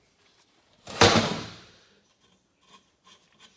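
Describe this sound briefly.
Aluminium engine crankcase half being knocked and shifted on a workbench.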